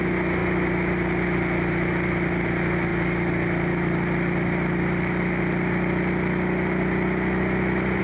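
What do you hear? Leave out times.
Motorcycle engine and exhaust running at a steady cruise, heard with wind rushing over the rider's microphone.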